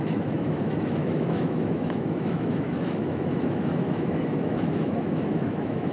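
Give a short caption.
Steady rumble heard inside the cabin of an Airbus A320 as it rolls down the runway on landing, with the ground spoilers raised to slow it; wheel and airflow noise hold at an even level throughout.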